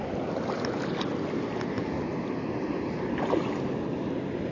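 Shallow water lapping and trickling over a rocky shore, a steady wash with a few faint splashes.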